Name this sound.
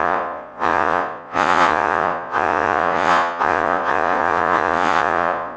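airsoft gun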